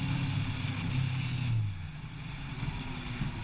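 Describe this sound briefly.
Kawasaki ER-6n's parallel-twin engine running at steady revs under wind noise.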